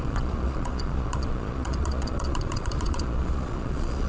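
Computer keyboard keys tapped in a quick, uneven run of about fifteen clicks, thickest in the middle and stopping about three seconds in, over a low steady room hum.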